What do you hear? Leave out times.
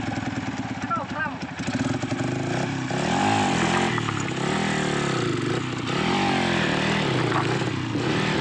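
Trail motorcycle engine running as the bike crawls over loose river rocks, its pitch rising and falling with the throttle, with people's voices over it.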